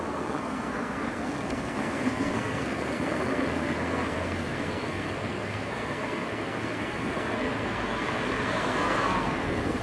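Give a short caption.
Steady riding noise from an A2B Metro electric bike on a street.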